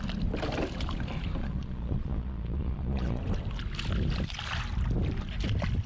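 Wind buffeting the microphone on a kayak at sea, a steady low rumble, with short sharper splashes of water against the hull coming and going every second or so.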